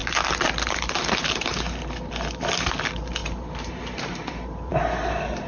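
Foil wrapper of a trading-card pack crinkling and tearing as it is opened by hand, dense for the first two seconds, with one sharp snap near three seconds, then fainter rustling as the cards are handled.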